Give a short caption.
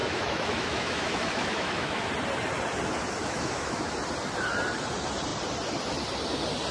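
Waterfall pouring down a rock cliff into a lake: a steady, even rush of falling water.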